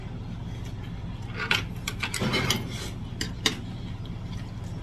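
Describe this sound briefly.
Stainless-steel spoon clinking and scraping against stainless-steel rice bowls as rice is scooped from one bowl into another. The sharp clinks come now and then.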